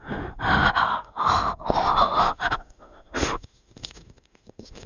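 ASMR mouth sounds close to a phone microphone: a run of about six breathy puffs and gasps, followed by a few small clicks.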